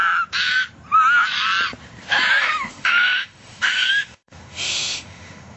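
A child shrieking in a rapid series of short, high-pitched squeals that bend up and down in pitch, followed by a breathy hiss about five seconds in.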